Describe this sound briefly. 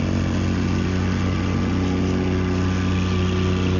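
Gas-engine plate compactor running steadily, tamping a bed of crushed stone, heard close up from the machine.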